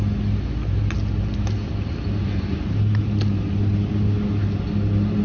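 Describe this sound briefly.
A steady low hum from a motor running nearby, with a few light clicks and clinks of a metal spoon scraping and tapping in a stainless steel bowl.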